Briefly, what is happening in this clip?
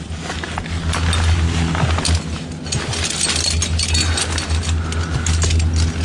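Ice-climbing gear at work: scattered sharp clicks and metallic clinks of ice axes, crampons and carabiners.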